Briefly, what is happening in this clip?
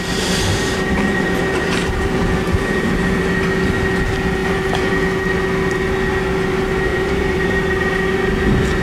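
Haas SL-40 CNC lathe's turret slide moving under power as its axes are jogged.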